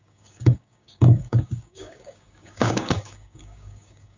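A cardboard parcel wrapped in paper being handled on a table: a few knocks and thumps as it is turned over and set down, then a scraping rustle of paper and cardboard about three seconds in.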